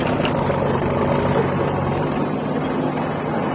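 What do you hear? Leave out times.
Diesel engines of a JCB 3DX backhoe loader and a farm tractor running steadily, with two short spells of high hiss.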